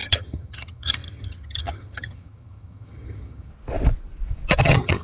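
Scattered metallic clicks and knocks of a combination wrench working the flange bolts on an Allis-Chalmers D17's belt pulley unit, with a short lull and then a louder cluster of knocks near the end.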